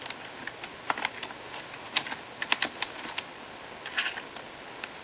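Computer keyboard keys clicking irregularly as a cat's paw presses them. The presses come scattered, thickest in the first half, with a short cluster of them about four seconds in.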